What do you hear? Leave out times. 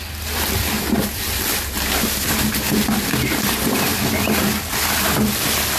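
Black plastic mailer bag crinkling and rustling as it is cut with scissors and torn and crumpled off a boxed toy by hand, an irregular run of crackles and crunches.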